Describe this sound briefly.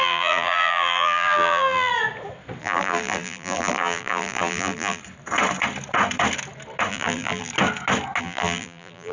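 Gamecock pecking rice from a metal pan.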